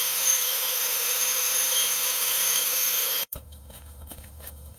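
Angle grinder with an abrasive disc grinding a concrete edge: a steady, loud, high-pitched grinding whine that cuts off suddenly about three and a half seconds in. After it, faint scraping and clicks of mortar being stirred in a plastic bucket.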